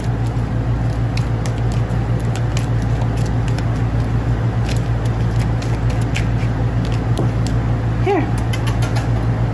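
A deck of tarot cards being shuffled by hand, with many scattered light clicks and taps as the cards slide and knock together, over a steady low hum. A brief pitched vocal sound comes near the end.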